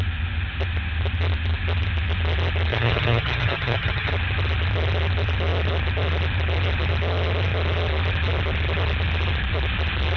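Motorcycle cruising at a steady speed: a loud, steady low drone from engine and wind, with road and wind rush over it, all unchanging through the ride.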